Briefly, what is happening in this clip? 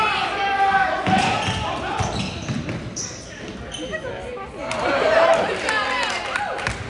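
A basketball bouncing and dribbling on a hardwood gym floor during live play, echoing in a large gymnasium, with players' and onlookers' shouts mixed in.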